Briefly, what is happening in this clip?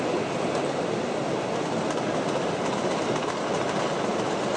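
Steady rattling rumble of 1:8 scale RC model machines working a gravel course.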